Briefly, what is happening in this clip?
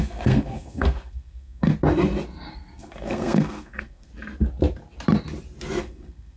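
Plastic casing of a Blaupunkt DAB radio knocking and rubbing against a wooden desk as it is handled and turned over: a string of irregular knocks and scrapes.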